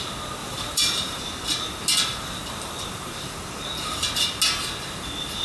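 Metal kitchen tongs clinking against an air fryer's basket and a plate while food is lifted out, about seven sharp, ringing clinks with the loudest about half a second in and another near the end.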